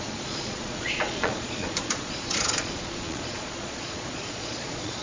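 A few small metallic clicks and a short rattle, loudest about two and a half seconds in, as a micrometer is picked up and handled at the lathe. A faint steady high-pitched whine runs underneath.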